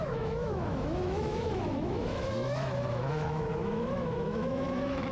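Citroën C3 WRC rally car's turbocharged engine revving hard at full throttle, its pitch climbing and dropping again and again with lifts and gear changes.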